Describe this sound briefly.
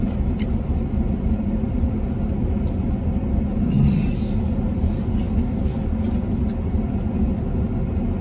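Steady low rumble of a vehicle's idling engine, heard from inside the cab, with faint scattered clicks of someone chewing a burger.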